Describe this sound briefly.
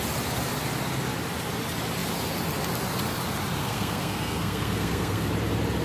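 Road traffic circling a roundabout: car and truck engines humming and rising and falling as vehicles pass, with tyre noise.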